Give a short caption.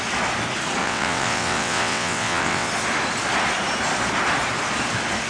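Industrial shredder running as a roll of shiny foil sheet is drawn into its rotating cutter discs and torn up: a steady, dense mechanical noise that holds at one level throughout.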